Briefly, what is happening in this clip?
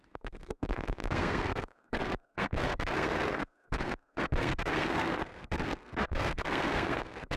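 Abstract turntablism: a stylus riding a broken, cracked vinyl record through a DJ mixer, giving loud crackling noise and pops.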